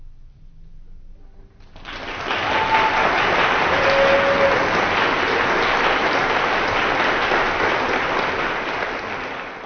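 Audience applause after an orchestral performance: a short hush, then clapping breaks out about one and a half seconds in, holds steady, and fades away near the end.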